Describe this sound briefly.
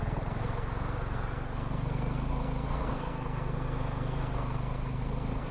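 Suzuki V-Strom SX 250's single-cylinder engine running steadily at low revs as the motorcycle is ridden slowly off-road.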